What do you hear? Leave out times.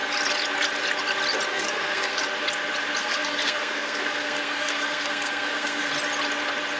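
A steady mechanical whine made of several unchanging tones, with scattered light clicks and rattles on top.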